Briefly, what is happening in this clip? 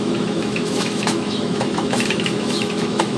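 Light clicks and small squeaks of a Black & Decker angle grinder's plastic housing being handled and turned over in the hands, over a steady low hum.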